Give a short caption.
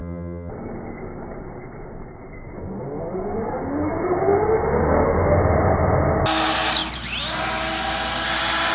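Brushless electric motor of an Arrma Infraction RC car on an 8S system, whining up in pitch as it accelerates hard and spins its tires on asphalt.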